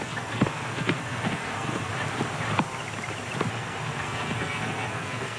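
Galloping hoofbeats of a running wildebeest: irregular thuds over grassland, a few a second, above a steady hiss.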